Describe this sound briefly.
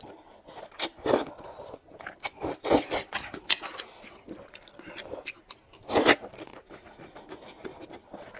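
Close-miked eating sounds: irregular slurps and chewing as wide noodles in sauce are sucked up and eaten.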